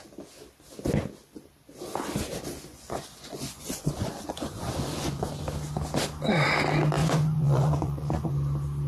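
A cardboard shipping box handled and turned over in the hands: faint rustling and scraping, with a single sharp click about a second in. From about halfway on, a steady low hum runs under the handling noise.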